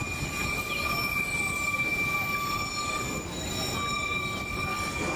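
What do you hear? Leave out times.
Narrow-gauge train's steel wheels squealing steadily against the rails as the cars round curves, over the running rumble of the train.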